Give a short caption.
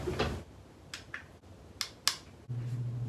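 A few faint, sharp clicks and taps of small objects being handled while hair is tied up into a ponytail, over quiet room tone.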